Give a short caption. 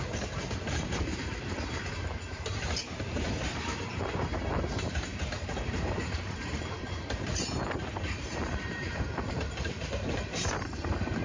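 Freight train of empty grain cars rolling past: a steady rumble with irregular sharp clicks and clunks from the wheels over the rail joints.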